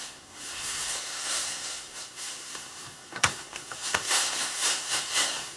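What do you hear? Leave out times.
Hands working a small screwdriver on a laptop's plastic casing and screws: scattered sharp clicks and knocks, with stretches of scraping and rattling of plastic parts.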